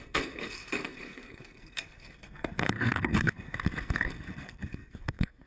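Camera handling noise: a GoPro rubbing and scraping against clothing while it is moved around, loudest about two and a half seconds in, then a couple of sharp knocks near the end.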